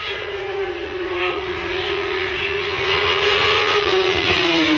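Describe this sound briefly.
Motorcycle engine running at high revs, its pitch dipping and climbing again as the bike slows and accelerates through bends.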